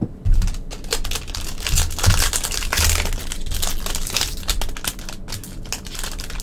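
Foil wrapper of a trading card pack being torn open and crinkled by hand: a dense crackle that is busiest in the first half, then thins out.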